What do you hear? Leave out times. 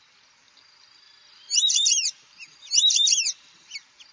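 High-pitched calls of small night animals.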